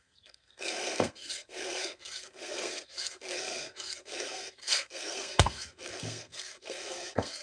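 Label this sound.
chain file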